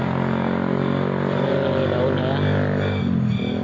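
A motor engine running steadily, its pitch sliding down about three seconds in as it slows.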